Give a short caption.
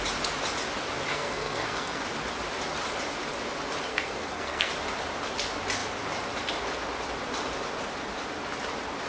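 Steady rain falling, a continuous hiss of many drops with occasional sharper splats of single close drops.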